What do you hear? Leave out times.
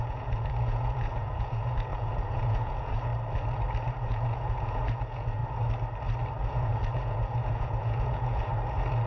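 Steady low rumble of a bicycle riding on a concrete path, heard through a handlebar-mounted GoPro Hero 4: road vibration and wind on the camera, with scattered light clicks.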